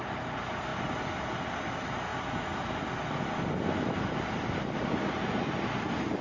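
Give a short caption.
Heavy diesel engine running steadily.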